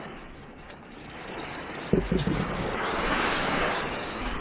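Sea surf washing against rocky cliffs, with wind buffeting the microphone. The gusts set in about halfway through, and the wash of the surf swells around the middle.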